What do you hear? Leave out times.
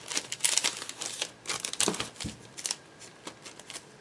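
Clear plastic pretzel bag crinkling in irregular spurts as small paper-wrapped chocolate bars are slid into it one by one.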